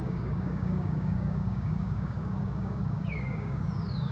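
Steady low rumble in the background, with a few short, thin, high calls late on, the last one sliding down in pitch near the end.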